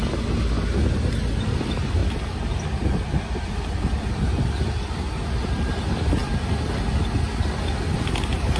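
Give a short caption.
A car driving on a rough gravel road: a steady low rumble from the engine and the tyres on the stones, with wind buffeting the microphone.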